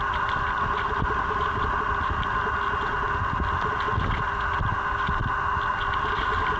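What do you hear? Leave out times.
A steady mechanical hum that holds one pitch throughout, with irregular low thuds and rumble of wind on the microphone.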